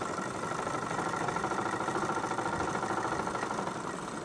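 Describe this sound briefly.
Ghanshyam sewing machine running and stitching through fabric, a fast, even ticking of stitches.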